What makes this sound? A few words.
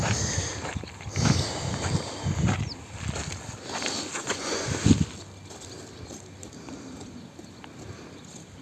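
footsteps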